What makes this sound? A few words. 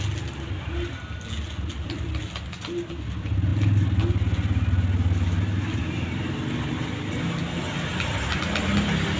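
rumble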